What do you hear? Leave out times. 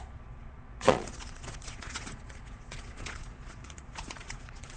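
Plastic shrink-wrap being torn and crinkled off a box of trading cards as the box is opened.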